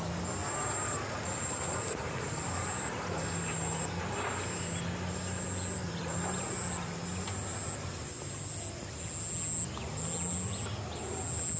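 Insects chirping in a high, steady pulse a little more than once a second, over a faint engine hum that slowly rises and falls in pitch.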